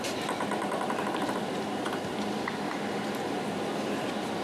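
Table tennis ball clicking: a quick, even run of about a dozen light bounces about half a second in, then a few single taps and a sharper click near the end, over the low hum of the arena crowd.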